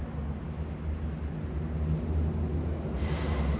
BG SaSc Distant Metro Station U8 Arrive Depart 3 Versions Underground U-Bahn Berlin Walla Far
Distant Metro Station U8 Arrive Depart 3 Versions Underground U-Bahn Berlin Walla Far